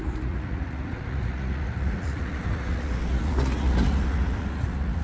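A car driving slowly past close by over a steady low traffic rumble, its engine and tyre noise loudest about four seconds in.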